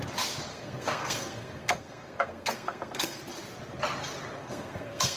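Foosball table in play: a run of sharp, irregular clacks and knocks as the ball is struck by the plastic figures and bangs against the table, most of them about one and a half to three seconds in and one more near the end, over the steady murmur of a crowded hall.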